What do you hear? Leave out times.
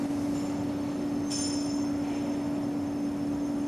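Industrial machinery running: a steady hum.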